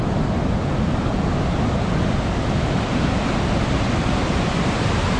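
Nevada Fall's water rushing down: a steady, even roar of falling water.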